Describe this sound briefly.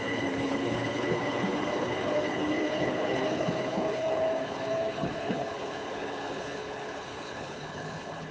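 Southern Class 377 Electrostar electric multiple unit running along the platform.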